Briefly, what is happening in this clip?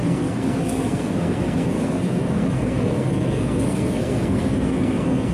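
Steady hum and hiss of open refrigerated display cases and store ventilation, with a faint steady tone running under it. A few faint ticks, like a plastic tub being handled, sit on top.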